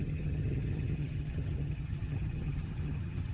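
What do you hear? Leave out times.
Engine and road noise of a vehicle driving through town streets.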